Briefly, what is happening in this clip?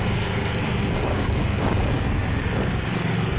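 Motorcycle engine running hard at track speed, its pitch rising and falling through the gears, under loud wind rush over the mount.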